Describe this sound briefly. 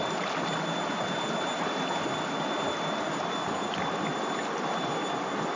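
Shallow river water running steadily over a rocky riffle, an even rush of noise with a thin, steady high whine over it.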